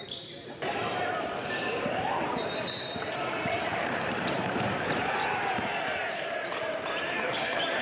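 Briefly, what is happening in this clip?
Basketball game sound in a large gym: a ball bouncing on the hardwood court.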